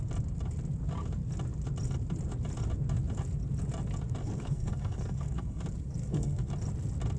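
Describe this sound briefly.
Car driving along a loose gravel dirt track, heard from inside the cabin: a steady low rumble of engine and tyres, with many scattered clicks and ticks of grit and small stones under the tyres.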